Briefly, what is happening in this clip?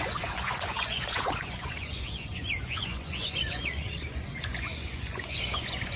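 Bare feet wading through shallow water and mud in a flooded rice paddy.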